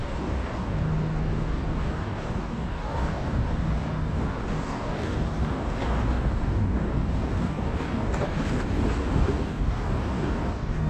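Surf washing onto a sandy beach, with wind buffeting the microphone. A faint, steady low hum comes and goes three times.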